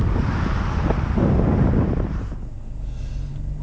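Strong wind blowing across the microphone with a low rumble beneath it. About two and a half seconds in it gives way suddenly to the steady low hum of a van's engine running, heard from inside the cabin.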